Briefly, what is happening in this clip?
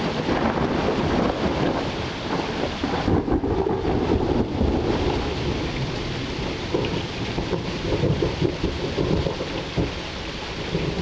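Steady rain falling.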